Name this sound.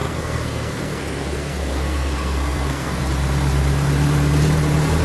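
truck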